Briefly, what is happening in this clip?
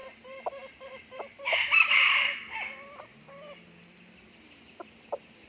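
Red junglefowl rooster clucking in short notes.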